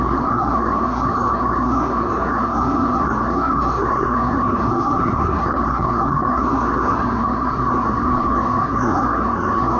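Steady hum of running reef-aquarium equipment, with a high steady whine over a lower drone and a few faint clicks about halfway through.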